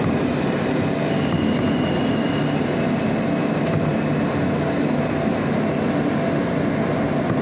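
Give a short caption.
New York City subway G train running through a tunnel station, heard from inside the car: a steady loud rumble of wheels on rail as the train slows to a stop, with a faint high squeal that comes and goes.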